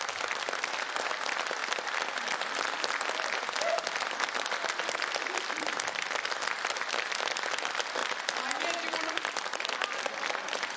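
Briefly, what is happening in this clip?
Theatre audience applauding steadily, many people clapping at once, with a few short voices heard over the clapping.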